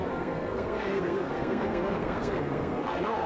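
Loud, continuous voices whose pitch rises and falls, with no clear words.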